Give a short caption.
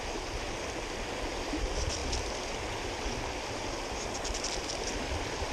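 Shallow river water flowing and rippling steadily over a rocky riffle, with a few faint high crackles.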